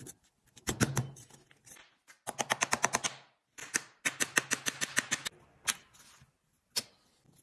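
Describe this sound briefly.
A glued wooden tenon being pressed into its open slot mortise: rubbing, a knock.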